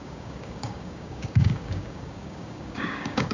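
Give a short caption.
Small clicks and taps of a screwdriver and fingers working on a wall rocker light switch.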